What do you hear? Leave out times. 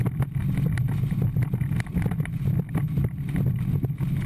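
Skeeter bass boat running at speed across choppy water: loud, unbroken wind buffeting on the microphone over the boat's engine and hull noise.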